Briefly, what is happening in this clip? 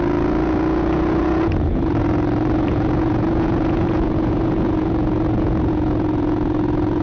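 Honda NC700's parallel-twin engine running at fairly steady low revs as the motorcycle rides a rough gravel track, its note rising and falling slightly a few times. There is wind rush, and repeated knocks and rattles from the bike jolting over stones, mostly in the first two-thirds.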